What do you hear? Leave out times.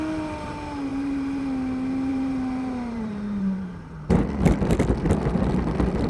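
Electric ducted fan of an 80 mm Freewing Avanti RC jet whining at part throttle, dropping in pitch as the throttle is pulled back.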